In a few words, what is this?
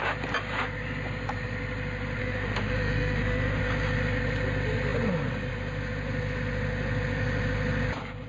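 engine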